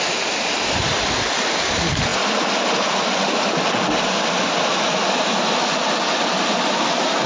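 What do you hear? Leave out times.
Steady rush of a small waterfall pouring over rock into a pool.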